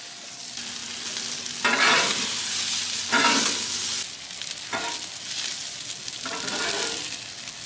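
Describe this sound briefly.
Food sizzling steadily on a Traeger Flatrock flat-top griddle.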